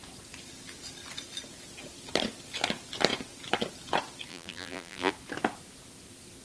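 A small dog crunching dry kibble: a quick run of sharp crunches through the middle, with a few faint clicks before it.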